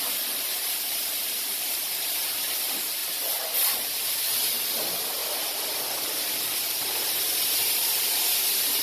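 High-pressure water jet from a self-serve car wash wand spraying a steady hiss onto the wet floor, with a short sharp sound about three and a half seconds in.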